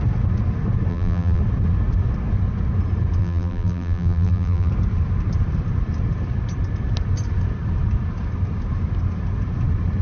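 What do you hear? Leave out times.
Car driving slowly over a gravel and dirt track, heard from inside the cabin: a steady low rumble of engine and tyres.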